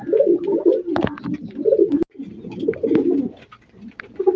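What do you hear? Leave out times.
Domestic pigeons cooing over and over, low burbling calls in short phrases.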